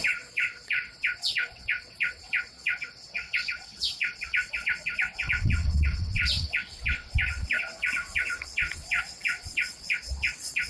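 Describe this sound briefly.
Bird chirping.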